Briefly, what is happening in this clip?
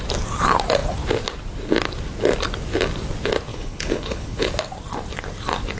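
Close-miked biting and chewing of hard, crunchy white sticks.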